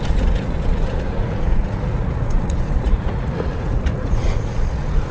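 Wind rumbling and gusting on a lavalier microphone's furry windscreen as the rider pedals a bicycle into a headwind, with road noise from the bike and a few faint clicks.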